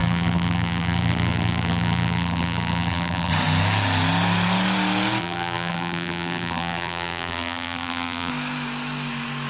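Modified pulling tractor's supercharged V8 engines running hard under the load of the weight sled. The note climbs in pitch through the middle, then holds and slowly fades as the tractor moves off down the track.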